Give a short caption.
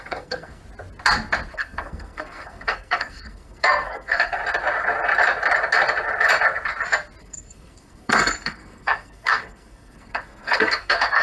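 Allen key working the leg bolts out of a Tacx Flux trainer. Metal clinks and sharp knocks.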